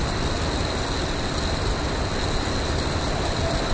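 Steady background hiss with a low hum underneath and no distinct events: the recording's room and microphone noise.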